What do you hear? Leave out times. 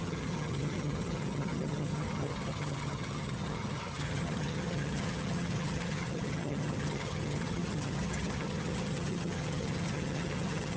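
Tracked rice combine harvesters running steadily under load as they cut lodged rice, a continuous engine and machinery rumble.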